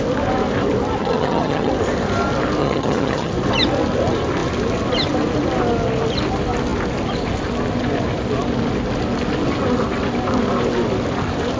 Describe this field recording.
A bench close to the fountain, bells on the background, joggers on the gravel